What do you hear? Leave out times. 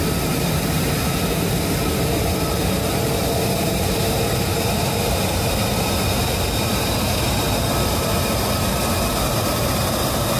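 F-35A Lightning II fighter jet's turbofan engine running, a steady jet noise with a high whine laid over it.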